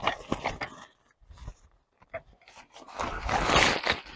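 Nylon fabric rustling and scraping with light knocks from a folding metal frame as a folded camp chair is handled. A few short rustles come with clicks at first, then a louder, longer rustle starts about three seconds in.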